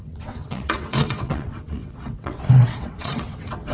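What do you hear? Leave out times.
Hand ratchet with a 10 mm socket clicking in short, irregular spells as an exhaust-manifold heat shield bolt is backed out, with light metal clinks between.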